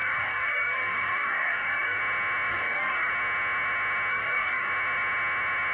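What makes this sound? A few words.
hiss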